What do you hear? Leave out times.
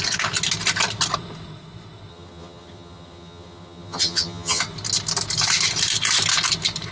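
Foil baseball card pack wrappers being torn open and crinkled by hand, a rapid patter of crackles and rustles.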